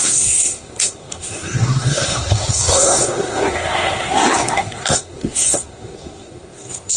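Hands handling a large flat cardboard mailer box: soft scraping and rustling as a palm slides and presses over the cardboard, with a few short sharp taps and clicks, the loudest about four and a half seconds in.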